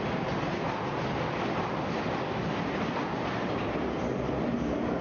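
London Underground 1995 Stock tube train pulling out of the platform into the tunnel. Its wheels run on the rails with a loud, steady rumble that carries on after the train has left the platform.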